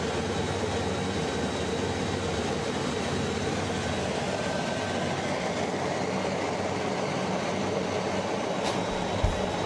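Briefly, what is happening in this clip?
Aérospatiale SA 315B Lama helicopter in flight, heard from inside the cabin: a steady drone of rotor and turbine with a thin high whine over it.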